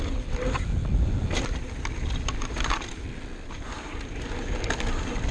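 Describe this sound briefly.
Mountain bike ridden fast down a dry dirt trail: wind buffeting the microphone over tyres rolling on dirt and gravel, with frequent clicks and knocks as the bike rattles over bumps.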